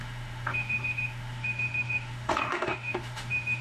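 Tablet countdown-timer alarm beeping at a high pitch, in repeated runs of rapid beeps: the 30-second time limit is up. A short loud burst comes about two and a half seconds in, and the beeping stops just before the end.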